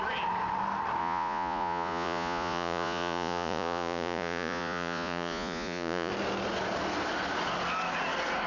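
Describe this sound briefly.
Pack of Ford Crown Victoria V8 race cars running hard on a dirt oval, several engines at racing speed blending into one steady, loud drone as the field passes through the turn.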